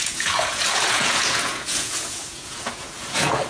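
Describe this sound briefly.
Large yellow foam sponge squeezed by hand in a sink of soapy water.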